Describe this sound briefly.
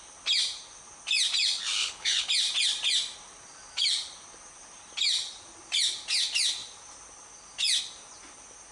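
Birds calling in an aviary.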